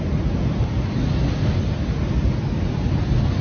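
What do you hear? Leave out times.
Mud and debris flow surging down a mountain torrent channel after heavy rain: a loud, steady, deep rushing rumble.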